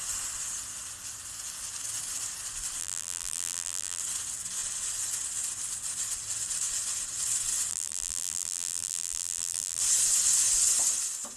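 Coffee heating in a long-handled cezve (Turkish coffee pot), giving a steady sizzling hiss that grows gradually louder, then cuts off sharply near the end.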